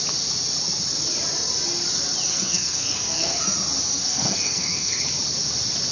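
A steady, high-pitched chorus of insects, with four short falling chirps a little over one and a half seconds in.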